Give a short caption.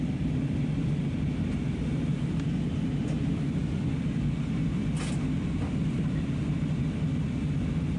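Steady in-flight cabin noise inside an Airbus A320-232: airflow over the fuselage and the drone of its IAE V2500 engines, mostly low.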